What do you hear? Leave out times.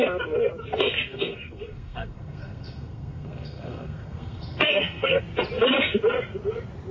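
Choppy, voice-like fragments coming in three short spells from a modified amplifier speaker running a ghost-box (spirit box) program, over a steady low hum.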